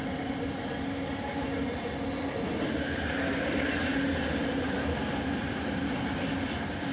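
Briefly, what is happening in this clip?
Bombardier Innovia ART 200 train running, heard from inside the car: the steady hum of its linear induction motors, several held tones over a rumble of wheels and track.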